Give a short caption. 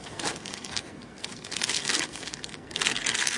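Clear plastic bag crinkling as it is handled and pulled off a boxed nail-drill control unit.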